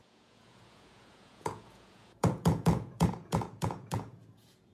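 A metal spoon knocking against a plastic mixing bowl of fresh-corn tamale masa: one knock, then a quick run of about eight sharp knocks, roughly four a second.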